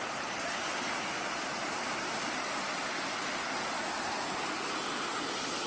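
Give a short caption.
Strong outflow of water gushing into a canal as a white-water jet: a loud, steady rush.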